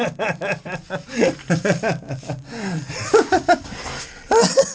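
Men laughing in short, quick chuckles after a joke, with a stretch of scraping hiss about three seconds in as they shift in the crawl.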